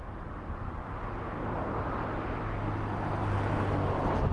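Class 47 diesel locomotive's Sulzer twelve-cylinder engine working under full power as it approaches hauling a steel train, a low steady drone that grows steadily louder and is loudest near the end.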